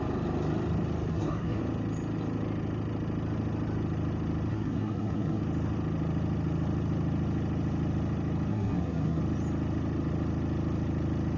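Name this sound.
bus engine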